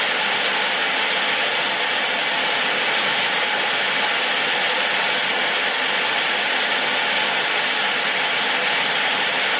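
Static hiss from an old analog television tuned to no station: a steady, even rush of white noise that cuts off suddenly at the end.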